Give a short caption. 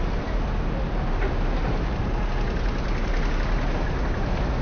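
City road traffic heard from a moving bicycle.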